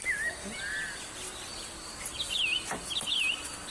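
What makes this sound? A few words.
birds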